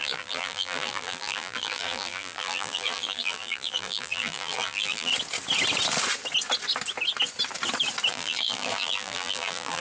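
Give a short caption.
A flock of young chicks peeping continuously: many short, high chirps overlapping.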